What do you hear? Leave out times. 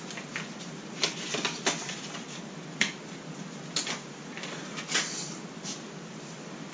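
Scattered light clicks and taps of hard plastic drone batteries and gear being handled and set into a foam-lined plastic hard case.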